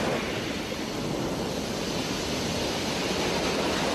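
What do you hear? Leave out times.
Underwater water noise picked up by a diver's camera.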